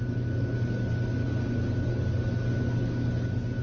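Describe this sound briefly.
A steady low hum under a light hiss, with a thin high tone held throughout.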